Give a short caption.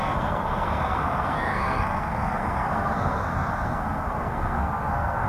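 Small battery-electric RC car running on concrete at a distance.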